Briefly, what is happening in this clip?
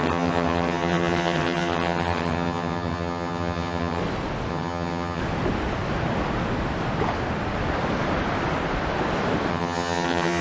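Sea waves washing in, with wind on the microphone.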